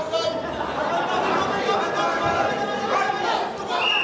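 Many voices in a sports hall: spectators and coaches talking and calling out over one another during a wrestling exchange.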